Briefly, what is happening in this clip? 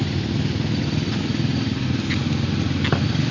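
A small engine running steadily at an even low pitch.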